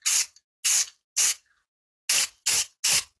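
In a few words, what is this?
spray paint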